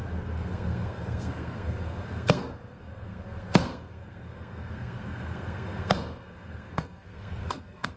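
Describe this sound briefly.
Metal blows on a red-hot wrought iron wagon axle over the anvil.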